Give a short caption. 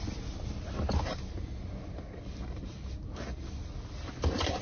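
Seat belt latch plate and buckle clicking and rattling as a child fumbles to fasten the belt.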